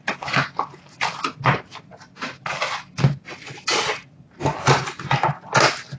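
Hands handling a cardboard box of hockey cards and its packs: a run of short, irregular rustles, scrapes and taps as the packs are taken out and set down in a stack.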